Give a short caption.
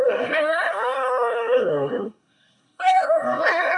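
Scottish terriers howling: first one dog's long, steady howls.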